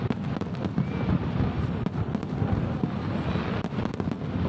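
Large fireworks display with many shells bursting close together: dense, unbroken popping and crackling over a steady low rumble.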